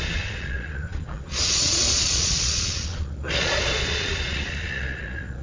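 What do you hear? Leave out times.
A woman's slow, audible breathing, paced in and out through nose and mouth.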